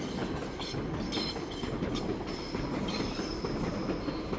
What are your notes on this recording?
On the morning, somebody is cleaning the street. Metro and trains are passing by with big urban noises. At the end, walking by the street, I go inside the Paris gare du Nord station.